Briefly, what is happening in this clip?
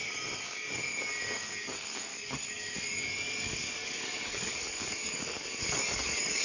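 Handheld angle grinder with an abrasive disc grinding a steel pipe.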